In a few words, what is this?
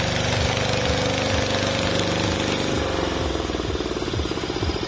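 diesel engine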